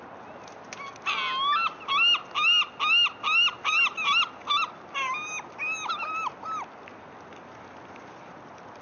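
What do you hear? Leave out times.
Gulls calling: a few single yelps.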